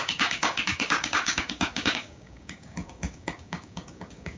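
Hands patting a baby's bare back in a massage with light, quick slaps, several a second. About two seconds in the rapid patting stops and gives way to softer, sparser taps.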